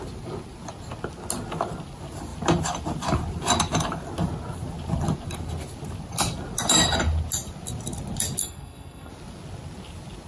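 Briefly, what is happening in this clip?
Small metal clicks and scrapes of a screwdriver taking out screws and lifting off the metal flywheel cover of a Hitachi TRK-8300E cassette mechanism.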